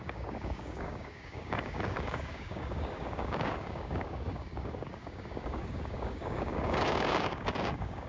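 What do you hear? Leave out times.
Wind buffeting the microphone: a loud, rumbling roar that rises and falls in irregular gusts.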